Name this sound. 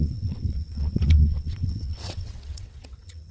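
footsteps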